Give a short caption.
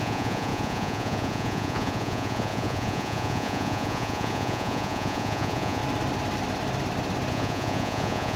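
Mobile sand washing plant running: the dewatering vibrating screen shaken by its two vibration motors, with belt conveyor and pump motors, making a loud, steady mechanical din with a constant hum.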